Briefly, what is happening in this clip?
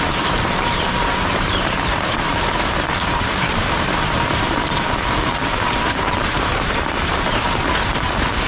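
Heavy rain falling steadily, a continuous hiss dotted with many close individual drop hits.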